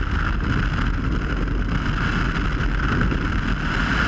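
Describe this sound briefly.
Freefall wind rushing over a helmet camera's microphone.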